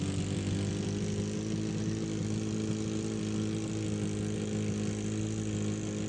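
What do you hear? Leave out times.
A red International Harvester garden tractor's engine runs steadily under load as it pulls a weight-transfer sled.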